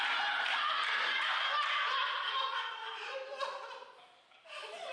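Live audience applauding and laughing, the sound fading away about four seconds in, then swelling again briefly near the end.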